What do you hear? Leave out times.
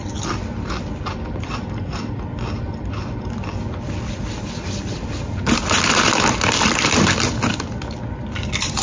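Someone crunching on thin Herr's Crisp 'N Tasty potato chips.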